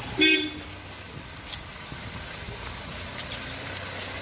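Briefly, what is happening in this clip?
Vehicle engine running with a steady low rumble as an SUV pulls away along a street.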